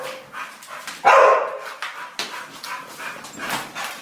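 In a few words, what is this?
dog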